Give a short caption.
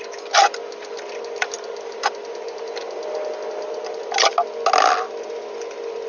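A few sharp clicks and knocks of a screwdriver and hands working at a tractor carburetor while it is being removed.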